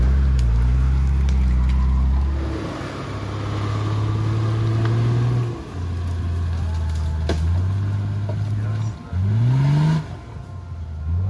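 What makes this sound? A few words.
vehicle engine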